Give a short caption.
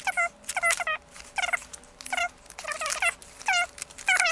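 A woman's voice sped up to a high, squeaky chipmunk pitch, counting aloud in quick short syllables as the count of tokens is fast-forwarded.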